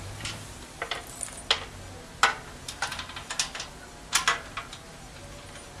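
Small loose metal parts (bolts, nuts and washers) clinking as they are picked through by hand: a string of separate sharp clinks about a second apart, two louder ones in the middle.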